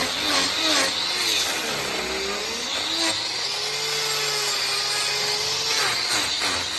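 Angle grinder with a hoof-trimming disc grinding the horn of a cow's hoof. Its pitch dips and recovers again and again as the disc is pressed in. From about one and a half to five and a half seconds in it runs steadier with a nearly even tone.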